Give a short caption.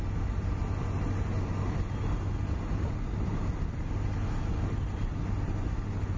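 Honda CBR1100XX Super Blackbird's inline-four engine running steadily while riding, under a steady rush of wind noise on the bike-mounted microphone.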